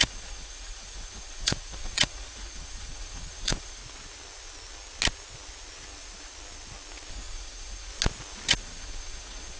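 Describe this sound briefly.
Sharp single clicks of a computer mouse, about twenty of them at uneven intervals, sometimes two or three in quick succession.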